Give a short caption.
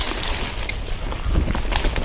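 Bicycle rolling along a dirt forest trail, its tyres crackling through dry leaf litter and the frame rattling with many small clicks over the bumps.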